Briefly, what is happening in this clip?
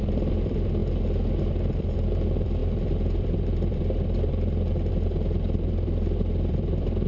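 Cessna 172's piston engine and propeller running at low taxi power, a loud steady low drone.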